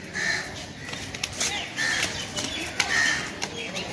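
Crows cawing four times at roughly one-second intervals, over faint crowd murmur.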